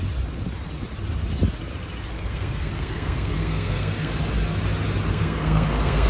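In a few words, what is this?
car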